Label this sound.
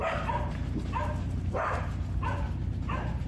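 dog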